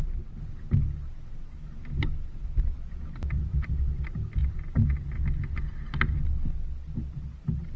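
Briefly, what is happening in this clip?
Water running along the hull of a small sailboat under way.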